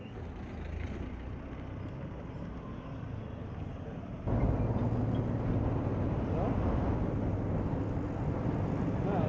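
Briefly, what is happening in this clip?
Street traffic noise with people's voices in the background.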